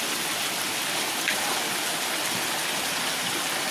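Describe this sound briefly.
Pond water splashing and rippling as a dense crowd of koi churns the surface.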